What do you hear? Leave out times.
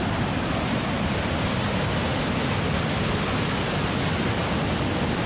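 Fast-flowing water rushing steadily, a loud, even noise without breaks.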